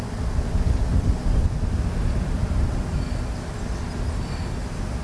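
Wind buffeting an outdoor microphone: a loud, uneven low rumble throughout.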